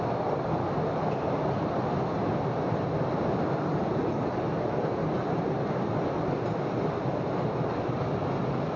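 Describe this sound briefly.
Postojna Cave's tourist train running steadily through the cave passages, its wheels and carriages rattling on the track, heard from on board.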